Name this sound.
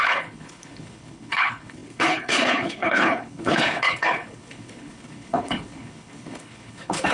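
Dutch oven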